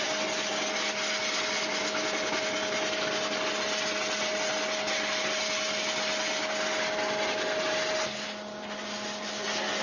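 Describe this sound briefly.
Flow International I-4800 CNC waterjet (60,000 psi) running: a loud, steady hiss of the water jet over a steady machine hum.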